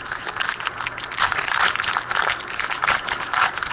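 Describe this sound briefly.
Foil trading-card pack being torn open and crinkled by hand.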